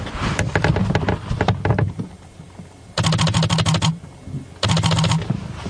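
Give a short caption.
Irregular clicks and knocks.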